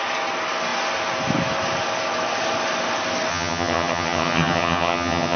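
Steady drone of distant machinery with a constant whine. Wind buffets the microphone in short gusts a few times.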